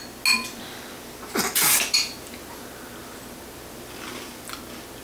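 Metal spoon clinking against a glass bowl as cereal is stirred into milk to soak it: a few sharp, ringing clinks in the first two seconds with a short scrape among them, then quiet.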